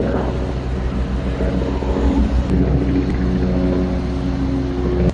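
Engine of a passenger tour boat on the river, a steady hum with a low rumble. It stops abruptly near the end, leaving fainter wind and water noise.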